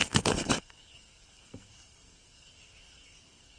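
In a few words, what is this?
ambience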